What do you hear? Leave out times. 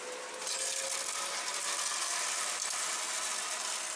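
Zipline trolley pulleys running on the steel cables as riders speed down the line.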